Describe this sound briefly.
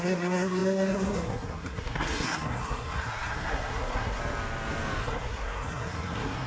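Several dirt bike engines revving, their pitch repeatedly climbing and dropping, with overlapping revs from more than one bike.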